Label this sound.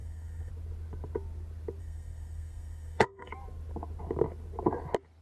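air rifle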